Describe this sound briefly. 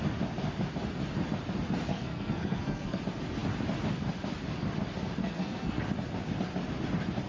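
Goods train of covered wagons rolling past, its wheels clattering over the rail joints in a steady rumble.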